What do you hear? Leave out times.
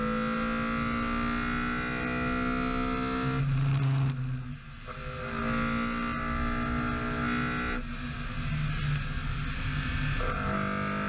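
BMW E30 M3's four-cylinder engine pulling hard under load.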